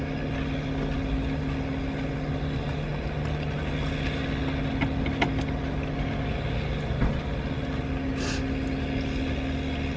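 Steady low hum of an idling vehicle engine, with a few faint clicks and one brief rustle near the end.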